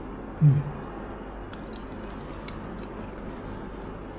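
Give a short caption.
Cutlery clinking against a plate several times while eating, in short sharp taps.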